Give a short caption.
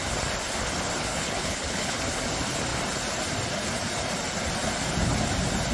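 Small low waterfall: stream water spilling steadily over rock ledges and splashing into a shallow pool, a continuous even rush. Uneven low rumbles come and go underneath.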